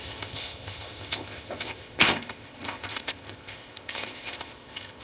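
Vehicle engine idling with a steady low hum, the voltmeter at about 14.9 volts showing the alternator charging. A single heavy thud comes about two seconds in, among small clicks and knocks.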